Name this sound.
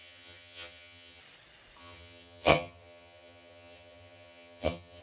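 pot lid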